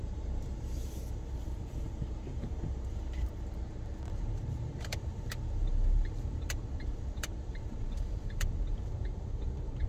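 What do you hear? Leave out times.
Car driving on a gravel dirt road, its engine and tyre rumble heard from inside the cabin.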